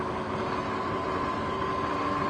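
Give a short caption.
Sur-Ron X electric dirt bike on the move: a steady motor and drivetrain whine over tyre and wind noise.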